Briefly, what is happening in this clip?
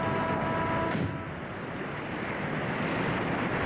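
Steady rushing noise of wind and lake water.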